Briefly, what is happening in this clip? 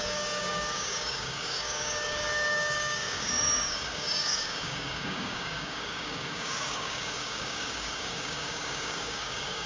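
Three-spindle CNC wood router (STM1325-3T) running, its spindle cutting a groove into a wooden cabinet-door panel: a continuous rushing noise of the cutter in the wood.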